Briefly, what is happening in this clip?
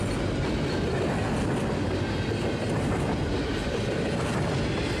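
Freight train's autorack and double-stack container cars rolling past: a steady rumble of steel wheels on rail with clicking over the rail joints.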